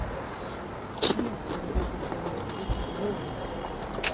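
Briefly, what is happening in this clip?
Crisp, hollow pani puri shells crackling and crunching: a few single cracks.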